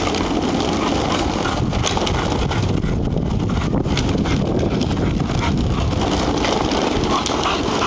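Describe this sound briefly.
Wooden slat-mill dog treadmill running under a trotting pit bull: a steady, continuous clatter and rumble of the slats.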